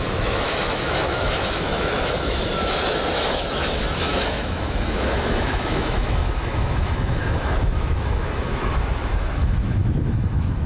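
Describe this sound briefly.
Icelandair Boeing 757's turbofan engines on landing approach: a steady two-tone whine over a low rumble.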